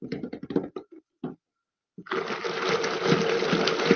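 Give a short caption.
A spoon whisking flour and water in a metal jug, a fast, dense rattling scrape.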